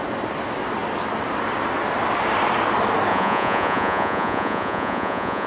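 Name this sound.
traffic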